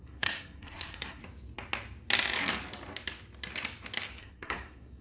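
Plastic magnetic building sticks and steel balls clicking as they snap together and clatter on a wooden tabletop: a string of sharp clicks, loudest in a cluster a little over two seconds in.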